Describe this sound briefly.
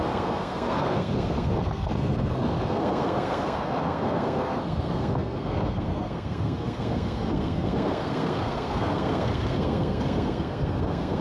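Aprilia RS4 125 125cc engine running under way, with wind buffeting the helmet-mounted microphone.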